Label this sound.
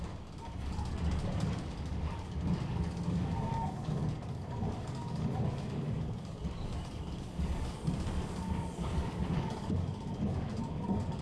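tram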